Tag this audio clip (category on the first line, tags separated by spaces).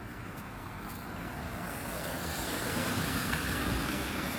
Sound effects > Vehicles
auto car city field-recording street traffic